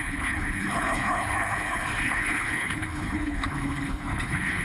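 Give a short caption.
Race car engine heard from inside the car, running hard at racing speed, most likely the Mazda RX-7 rotary of the IT7 class.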